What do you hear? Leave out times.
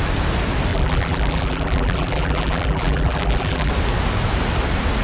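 Steady rain, an even hiss with no separate drops standing out.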